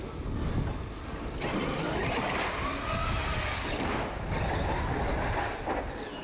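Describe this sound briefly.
Traxxas X-Maxx electric RC monster truck driving, its brushless motor whining up and down in pitch over tyre noise.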